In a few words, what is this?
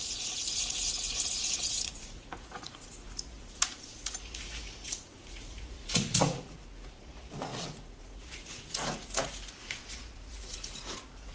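fishing lure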